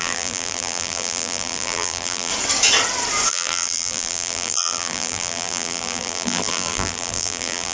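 Curry gravy simmering in a kadai, with a handful of short clinks and knocks of kitchen utensils against the pan, the loudest near the middle.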